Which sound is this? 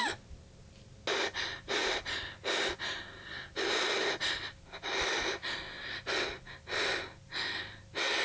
Sound effects > Human sounds and actions
Henchman #7 Fight Vocalizations
Send us what you use it in! We'd love to see your work. Check it out here!
combat, enemy, fighting, gasp, goon, Henchman, punch, thug